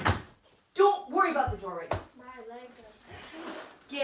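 Knocks and bumps from a bed frame with built-in drawers being shoved and lifted: a short knock near the start, then a low thud and a sharp bang about two seconds in. Voices, including laughing, over and between the knocks.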